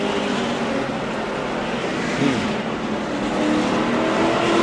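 NASCAR Cup car's V8 engine running hard at racing speed, heard through the onboard camera. The pitch dips briefly about halfway through and then climbs again.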